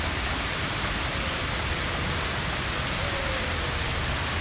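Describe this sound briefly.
Steady heavy summer rain falling.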